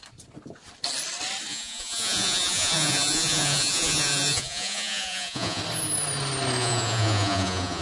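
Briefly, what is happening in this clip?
Metal hammer blows and knocks on a scrap electric motor's copper-wound armature clamped in a steel bench vise.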